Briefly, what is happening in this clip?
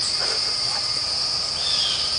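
Steady chorus of crickets, a continuous high shrill.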